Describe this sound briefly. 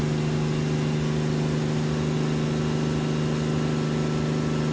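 Tow boat's engine running at a constant speed under load: a steady low drone that does not change.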